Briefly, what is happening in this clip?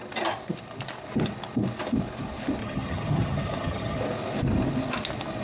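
Sharp clicks and knocks of things being handled on a kitchen counter.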